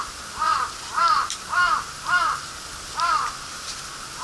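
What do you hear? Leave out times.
A crow cawing repeatedly: about ten caws at a steady pace, with the last one after a short pause.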